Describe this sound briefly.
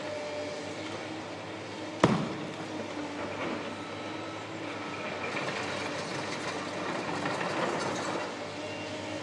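Tracked demolition excavators' diesel engines running steadily.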